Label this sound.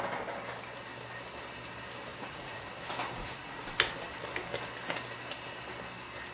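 berries in pot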